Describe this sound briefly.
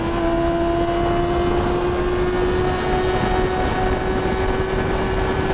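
2012 Yamaha R6's inline-four engine running at steady high revs.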